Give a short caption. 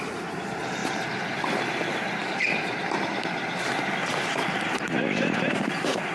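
Tennis court sounds: people talking, with scattered sharp pops of tennis balls being hit at irregular intervals.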